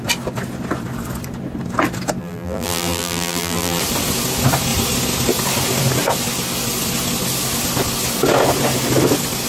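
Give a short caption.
Dishes washed by hand at a kitchen sink: scattered clinks and knocks of plates, cutlery and pans being handled.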